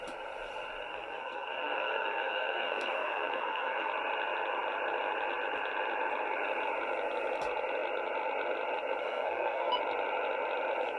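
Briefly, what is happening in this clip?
Icom IC-R75 shortwave receiver in upper-sideband mode giving a steady, narrow-band static hiss on an HF aviation channel between transmissions.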